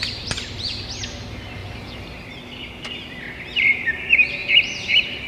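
Small birds chirping in quick, high twitters, busiest and loudest from about three and a half seconds in, with a couple of faint clicks.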